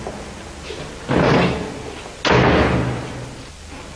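A door being shut: a softer rush of sound about a second in, then the door closes with a sudden sharp impact about two and a half seconds in, the loudest sound, dying away quickly.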